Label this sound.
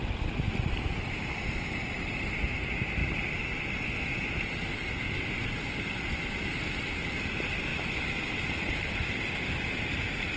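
creek water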